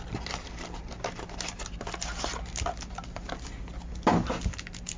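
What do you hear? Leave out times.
Plastic shrink-wrap and a foil trading-card pack crinkling and tearing as they are opened by hand.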